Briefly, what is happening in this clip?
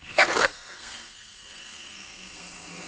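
A person blowing hard into a new, never-stretched latex balloon to inflate it.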